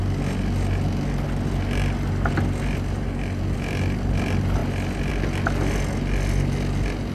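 Outboard motor of a coaching launch running steadily at low speed, a continuous low hum.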